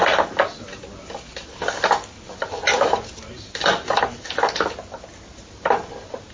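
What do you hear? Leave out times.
Irregular sharp clicks and light clinks of small manicure tools and bottles being handled on a nail table, a dozen or so spread out.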